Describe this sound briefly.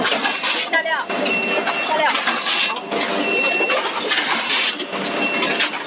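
Rotary premade-pouch packing machine running: a dense mechanical clatter broken by frequent sharp hisses and clicks.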